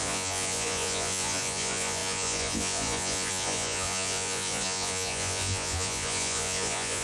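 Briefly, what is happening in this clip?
Butter-and-flour roux sizzling gently in a stainless steel saucepan as it is stirred, with a steady low hum underneath.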